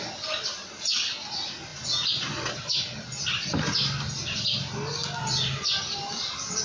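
A small bird chirping over and over, short high chirps coming roughly once a second, with one sharp click a little after three and a half seconds in.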